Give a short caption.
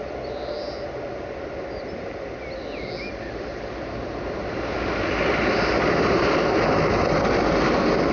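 VT 624 diesel railcar drawing near and passing.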